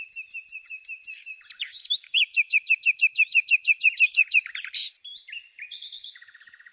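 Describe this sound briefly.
Nightingale singing a long series of varied phrases: fast runs of repeated notes, trills and single whistled notes, with short pauses between phrases.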